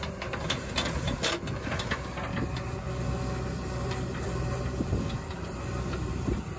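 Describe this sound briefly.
JCB 3DX backhoe loader's diesel engine running steadily under working load as the backhoe digs and loads earth.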